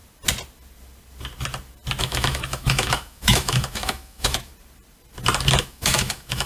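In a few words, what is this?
keyboard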